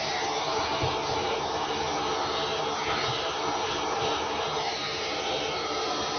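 Vacuum cleaner running steadily, its hose nozzle sucking dust off an amplifier's circuit board.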